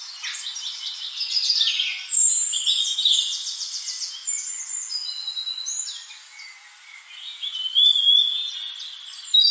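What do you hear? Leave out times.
Songbirds singing.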